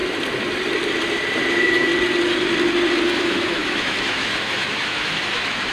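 Babbacombe Cliff Railway funicular car running on its rails: a steady mechanical rumble with a faint held whine, swelling a little about one and a half to two and a half seconds in.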